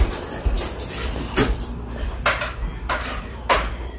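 Three short breathy puffs about a second apart, close to the microphone: a person breathing hard through the nose while eating a mouthful of hard-boiled egg.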